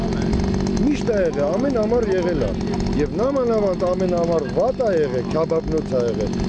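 People's raised voices in a heated argument, several overlapping, over a steady low mechanical hum.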